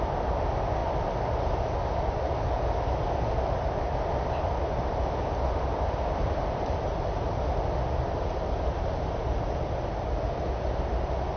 西湖, Lieyu Township - In the woods
Iron-wood, Birds singing, next to the lake's, Wind
Zoom H2n MS +XY
福建省, Mainland - Taiwan Border, 4 November, ~11:00